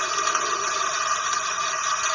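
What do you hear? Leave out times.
Steady rain, an even hiss with no thunder.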